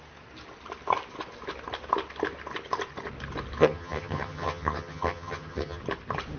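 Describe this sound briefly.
A puppy lapping water from a plastic bowl, a quick, irregular run of wet laps.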